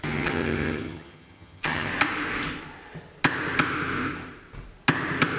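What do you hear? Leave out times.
Handheld electric drill boring a mortise slot into the edge of a wooden door, running in long bursts with pauses between them. Between the first runs come a handful of sharp knocks.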